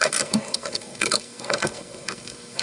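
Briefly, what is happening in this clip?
Shattered iPhone 12 back glass being pried and scraped off the frame with a small hand tool: a continuous irregular run of sharp clicks, ticks and crackles as pieces of glass break and scrape free.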